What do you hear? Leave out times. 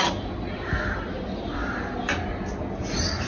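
Metal spoon scraping and clinking against a steel colander and an aluminium cooking pot as cooked rice is scooped out and spread, with a few sharp clinks.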